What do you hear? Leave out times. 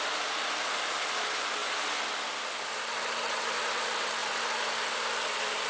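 Tractor engine and a tractor-mounted Mantovani corn ear harvester running steadily in the field, a continuous mechanical drone with a constant low hum.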